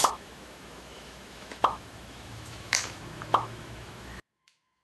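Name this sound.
bag packing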